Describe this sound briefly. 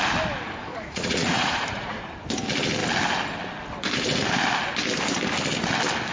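Sustained automatic gunfire and rifle shots, blank rounds fired during an infantry fire-and-manoeuvre drill, in dense rapid bursts that keep coming in waves.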